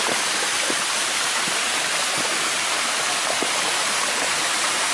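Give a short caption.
Small waterfall cascading down rock into a pool: a steady rush of falling water that grows gradually louder as it is approached, with scattered light clicks and knocks over it.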